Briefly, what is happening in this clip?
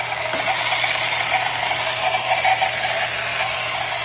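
Battery-powered outboard motor of a 1968 Ideal Motorific Boaterific toy boat running in bathtub water: a steady geared whirring rattle, with a few light clicks now and then.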